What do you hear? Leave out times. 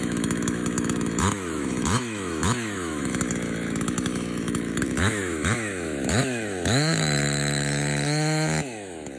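Two-stroke chainsaw bucking a sweet gum log. Long stretches of steady running under load in the cut alternate with revs to full throttle and quick throttle blips between cuts. After each rev the pitch falls back.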